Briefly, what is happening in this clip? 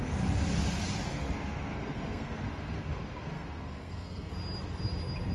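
Diesel engines of city transit buses running as they pull through the terminal, a steady low rumble.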